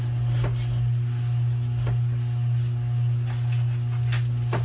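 Steady low hum with a few faint clicks scattered through it.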